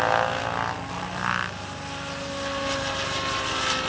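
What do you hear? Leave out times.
Electric HD-750 RC model helicopter flying aerobatics, its motor and rotor whine gliding slowly up and down in pitch.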